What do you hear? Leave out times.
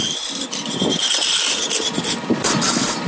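A tool scraping and rasping against wood in many short, irregular strokes.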